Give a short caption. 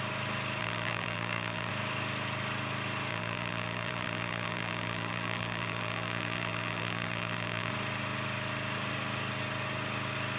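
Small engine on a portable truck scale's gooseneck running steadily at a constant speed.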